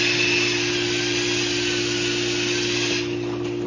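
Sky Rover Aero Spin toy helicopter in flight, its tiny electric motor and rotors giving a steady high-pitched whir. The whir cuts off a little after three seconds in as the toy comes down.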